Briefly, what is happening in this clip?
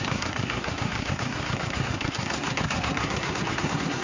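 Xingtai 180 minitractor engine running with a fast, even chugging as it pulls a trailer heavily loaded with hay rolls.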